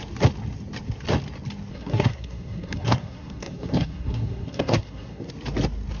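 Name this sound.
washing machine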